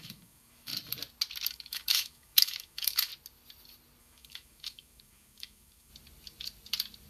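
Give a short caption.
Hard plastic parts of a DX Diesel-Oh transforming robot toy being handled, snapped together and pulled apart: sharp clicks and rattling.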